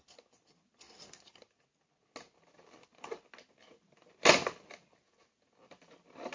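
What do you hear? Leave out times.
Doll packaging of cardboard and clear plastic being wrestled open by hand: irregular crinkling, tearing and clicks.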